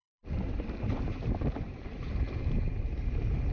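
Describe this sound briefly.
Wind rushing over the camera microphone and the rumble of a 2021 Giant Trance X 29 mountain bike rolling fast along a dirt trail, with small rattles from the bike.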